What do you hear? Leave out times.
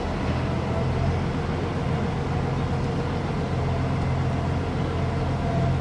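HD300 hybrid shunting locomotive's diesel engine-generator running with a steady low hum as the locomotive moves slowly along the yard track.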